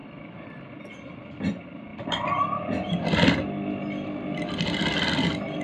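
Sewing machine stitching in several short runs, starting about two seconds in after a faint hum and a single click.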